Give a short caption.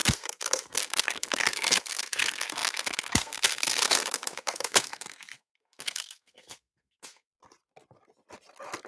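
Cardboard hanger boxes of trading cards being torn open by hand and the wrapped card packs pulled out: tearing and crinkling of cardboard and plastic wrap in two long spells with shorter bursts, with a few sharp knocks between.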